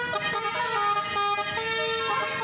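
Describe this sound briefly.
Multi-tone "telolet" air horn on an Adiputro Jetbus 5 coach playing a quick tune of stepped notes, over the low running of the coach's engine as it pulls away.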